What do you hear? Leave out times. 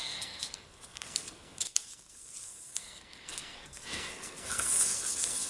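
A sheet of lined notebook paper rustling and crackling as hands fold it into a paper airplane, with fingers pressing and sliding along the creases.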